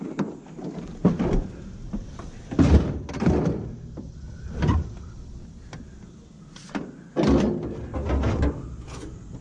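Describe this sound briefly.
Scrap metal being handled and loaded by hand: a long run of irregular clanks, knocks and scrapes.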